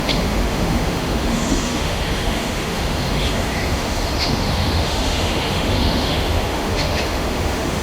Mokrovraty, Mokrovraty, Česko - Forest settlement
A forest settlement with cottages and weekend-houses. Birds singing, human voices and footsteps, dog barking.
Zoom H2n, 2CH, handheld.